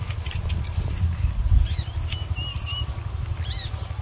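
Low, uneven wind rumble on the microphone, with a few thin, high whistled calls in the second half and a short chirp just before the end.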